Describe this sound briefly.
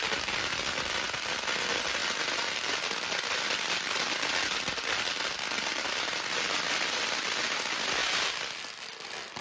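A long string of firecrackers going off in a continuous, rapid crackle of bangs.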